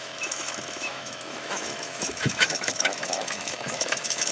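Scattered knocks and clicks as a freshly landed catfish is grabbed and handled on a carpeted boat deck, with one louder knock about halfway, over a steady low hum.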